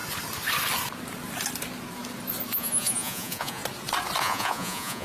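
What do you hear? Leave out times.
Irregular metallic clanks, knocks and scrapes with rustling of dry brush as a rusted, wrecked motorcycle is dragged out of overgrown vegetation.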